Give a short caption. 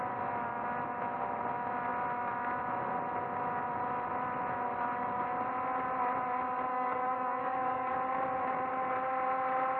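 The motors and propellers of a small SKY-HERO 'Little' multirotor drone, heard from its onboard camera, with a steady whine.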